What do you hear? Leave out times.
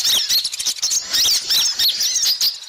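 Konin sunbirds singing: a loud, unbroken stream of high, rapid chirps and twitters. This is a sunbird lure-call recording, played to draw sunbirds in and provoke rival males.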